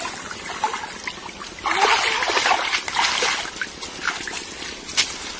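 Water splashing and trickling as a mosquito net is lifted out of a shallow stream and hauled through the water by people wading; the splashing gets much louder about one and a half seconds in, then settles into smaller splashes and drips.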